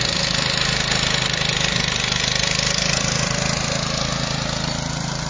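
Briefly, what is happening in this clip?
The 352 cc Loncin single-cylinder four-stroke engine of a DAKR FD3 ECO two-wheel tractor running steadily while its M121 twin-rotor mulcher cuts grass.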